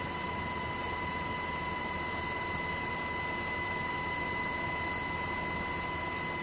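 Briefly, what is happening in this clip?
Turbine aircraft engine noise: a loud, even rush with a steady high-pitched whine that does not change.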